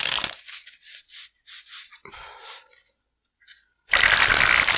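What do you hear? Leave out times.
A deck of thin, crushed-stock playing cards being riffle-shuffled and bridged: two short riffles.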